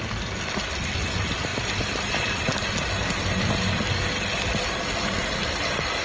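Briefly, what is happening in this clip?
Riding a bicycle over asphalt with the phone recording: a steady rush of wind on the microphone and tyre rumble, with scattered small clicks and rattles.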